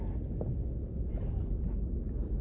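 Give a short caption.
Steady low rumble of wind buffeting the microphone, with a few faint clicks scattered through it.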